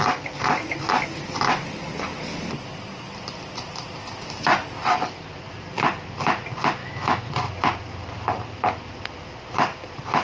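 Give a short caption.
Kitchen knife slicing a red onion on a plastic chopping board: sharp taps of the blade striking the board, in short irregular runs of a few cuts with pauses between.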